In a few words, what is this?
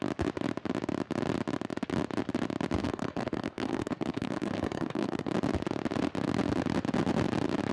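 fireworks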